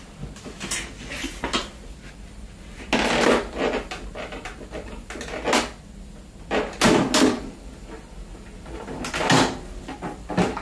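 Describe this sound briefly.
Irregular knocks, thumps and scrapes as a Royal Safari II portable typewriter in its carrying case is handled, set down on a table and its cover lifted off.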